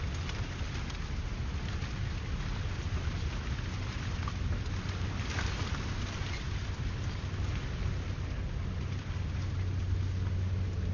Birkenhead, North Shore, Long grass in wind
Long grass whipping in wind